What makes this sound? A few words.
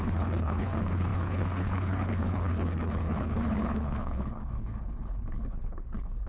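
ATV engine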